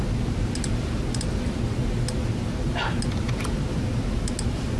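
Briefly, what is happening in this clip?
Computer keyboard typing.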